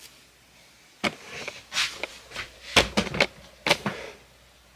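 Hands punching down and handling a large lump of risen bread dough on a wooden board: a run of thumps and knocks starting about a second in, the loudest about three seconds in, with one more knock near the end.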